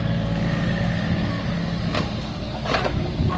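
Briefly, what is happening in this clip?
Komatsu PC45 mini excavator's diesel engine running steadily under hydraulic load while the bucket digs and lifts soil, with several short sharp knocks from the bucket and arm.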